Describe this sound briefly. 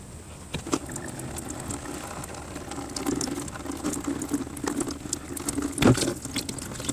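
Petrol trickling and pattering from a Volvo S60's disconnected fuel line into a container under the car, mixed with small clicks and rustling as the plastic quick-connect fittings on the fuel filter are squeezed and pulled off.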